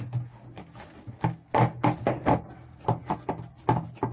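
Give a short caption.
A hand kneading and pressing dough that has just had a spoon of oil added, in a ceramic bowl.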